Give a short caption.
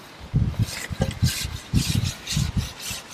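Repeated rubbing and scraping in short, uneven strokes as a carbon fishing pole is handled and shipped out over the water.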